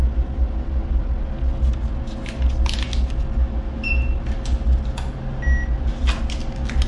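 ATM button beeps: a short high beep about four seconds in as the screen-side key is pressed, and a second, lower beep about a second and a half later. They sit over a steady low hum with a few light clicks.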